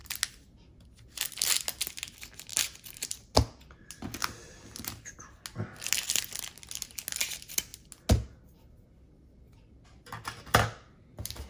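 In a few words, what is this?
plastic wrapper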